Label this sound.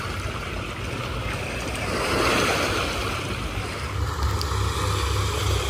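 waves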